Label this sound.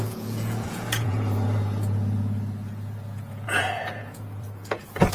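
wiring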